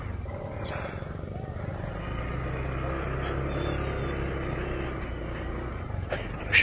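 Honda ADV 160 scooter's single-cylinder engine running low and steady as it moves off at walking pace, its hum growing a little fuller about two seconds in. A brief sharp sound comes near the end.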